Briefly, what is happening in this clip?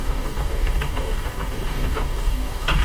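Computer keyboard being typed on: soft, scattered key clicks in short runs.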